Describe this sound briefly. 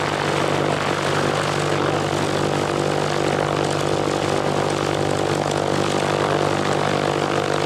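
Piper Turbo Saratoga's turbocharged six-cylinder piston engine and propeller running with a steady drone that holds one pitch.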